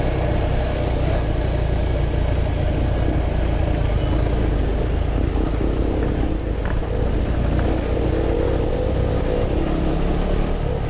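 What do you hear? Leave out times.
KTM 390 Adventure's single-cylinder engine running steadily under way on a dirt road, heard from the bike itself.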